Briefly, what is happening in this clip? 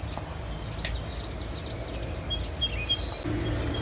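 Insects trilling in one steady high tone, with faint scattered bird chirps over quiet outdoor background.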